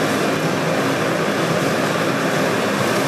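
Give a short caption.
Motorcycle engines running hard and steady as riders circle inside a steel-mesh globe of death.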